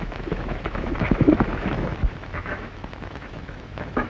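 A campfire being doused: hissing and crackling with scattered irregular clicks and knocks, loudest about one to two seconds in.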